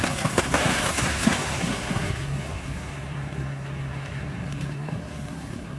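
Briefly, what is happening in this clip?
A horse's hooves splashing through shallow water as it canters out.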